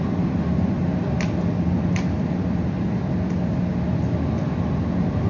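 A few short, sharp snips of scissors cutting baby's breath stems, spread out over a steady low hum.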